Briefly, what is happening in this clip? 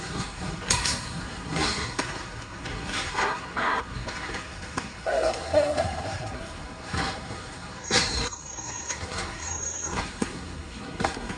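Steam-hauled passenger train rolling past: the wheels click over rail joints under a steady low rumble, with a few short whistle toots.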